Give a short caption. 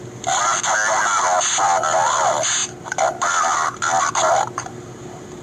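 A man's recorded voice played back slowed down through a Samsung phone's small speaker by the Ultra Voice Changer app's Slow Motion effect, saying "Leave the money outside my house, I'll be there at eight o'clock". The playback sounds thin and tinny with no bass.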